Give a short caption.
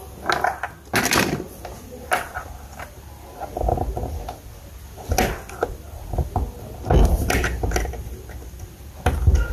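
Small screwdriver scraping and clicking against a rusty volume potentiometer as it is cleaned.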